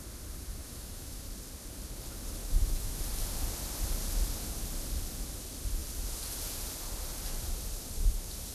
Field ambience 01
Open plough field , wind and noise of dry grass.